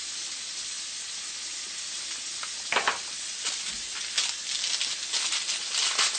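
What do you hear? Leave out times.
Butter and beaten eggs sizzling steadily in a hot frying pan.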